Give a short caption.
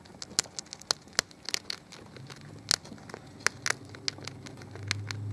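Pet rat gnawing and crunching a hard baked crescent-roll treat held in its paws.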